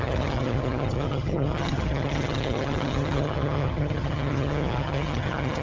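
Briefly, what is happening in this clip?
Wind rushing across a helmet camera's microphone, with a steady low rumble, as a mountain bike rolls fast down a dry dirt trail. It dips briefly a few times as the riding eases.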